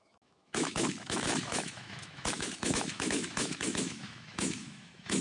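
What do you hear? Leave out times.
Two rapid volleys of shotgun fire from several hunters.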